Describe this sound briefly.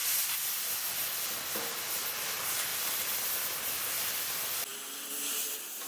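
Oxy-fuel gas cutting torch hissing steadily as its jet burns through thick steel plate, with a few short sharp pops.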